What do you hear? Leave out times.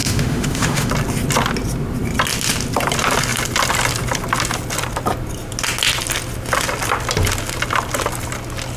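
Hands squeezing and crumbling soft, glitter-coated powdery blocks, giving scattered crunches and soft squishes over a steady low hum.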